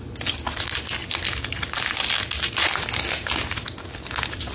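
Plastic wrapper of a WWE Topps Heritage trading card pack crinkling and crackling in quick bursts as it is handled and torn open. The crackling starts about half a second in and is loudest in the middle.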